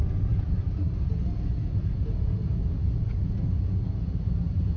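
Steady low rumble of road and engine noise heard inside the cabin of a moving vehicle.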